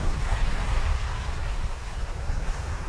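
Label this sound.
sea waves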